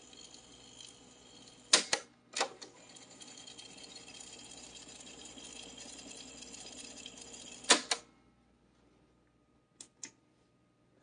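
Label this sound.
cassette deck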